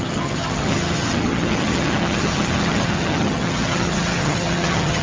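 A motorboat engine running steadily, with wind and water noise over it.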